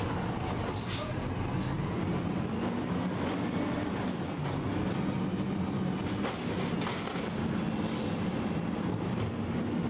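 Automated side-loader garbage truck running with its hydraulic side arm working, a steady loud drone whose pitch rises and falls as the arm reaches out and grabs a trash cart, with a few knocks.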